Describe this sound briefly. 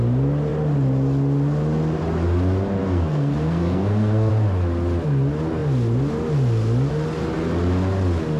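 Motorboat engine running hard.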